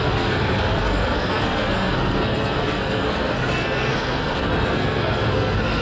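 Märklin tinplate O gauge electric locomotive and coaches running slowly on tinplate track: a steady rattling running noise of metal wheels and the electric motor.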